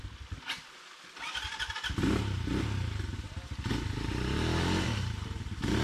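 Dirt bike engine revving hard: a short burst, a brief drop-off about a second in, then sustained high revs with the pitch swinging up and down as the throttle is worked.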